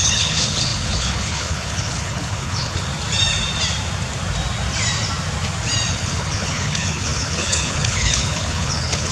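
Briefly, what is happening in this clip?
Outdoor ambience of short, high chirping animal calls in quick repeated runs over a steady low rumble.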